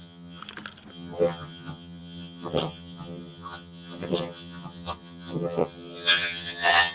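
A person gulping a milky drink from a glass, one swallow about every second and a half. Near the end comes a louder, breathy noise.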